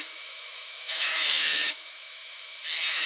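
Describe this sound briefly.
Angle grinder with a thin cut-off disc running and dipping again and again into a stainless steel plate.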